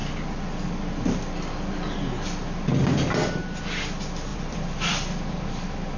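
Hand tools handled and set down on a plywood work surface: a few light clicks, then a heavy thump and clatter about two and a half seconds in, over a steady low hum.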